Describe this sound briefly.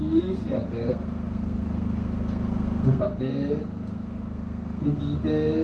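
A man speaking a few short phrases into a handheld microphone, with pauses between them. Under the voice is a steady low hum that stays level through the pauses.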